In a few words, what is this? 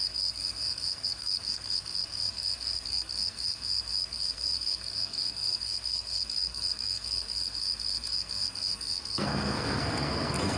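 cricket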